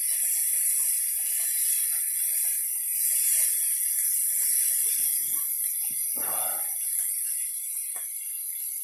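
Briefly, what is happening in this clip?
Beef rib meat sizzling on a hot iron griddle: a steady, dense hiss.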